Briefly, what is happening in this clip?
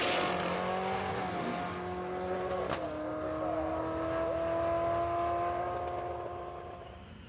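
Vortech S-Trim supercharged Ford Mustang launching at full throttle down a drag strip.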